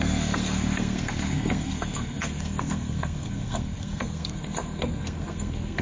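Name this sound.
vehicle engine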